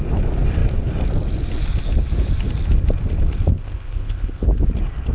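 Wind rumbling on the microphone of a rider cycling along a street, with road noise underneath; it drops away suddenly near the end.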